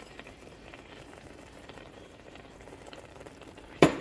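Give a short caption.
Grated carrots and milk simmering in a pan, a faint steady bubbling hiss.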